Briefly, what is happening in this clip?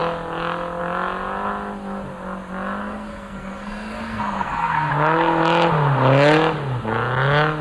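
Drift car's engine revving high and held steady as the car slides, with tyres screeching against the pavement.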